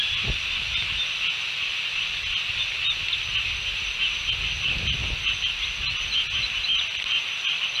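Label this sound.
bird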